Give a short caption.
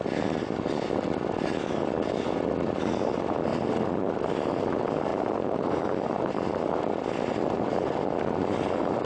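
Loud, steady wind noise on the microphone of a camera fixed to a bicycle's stem during a fast downhill ride, with tyre rumble from the road mixed in.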